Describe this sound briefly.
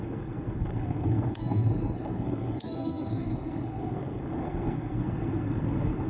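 Steady wind and tyre rumble of a bicycle ride.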